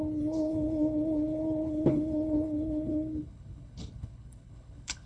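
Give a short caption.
Small sharp clicks and taps of jewellery pliers and wire being worked.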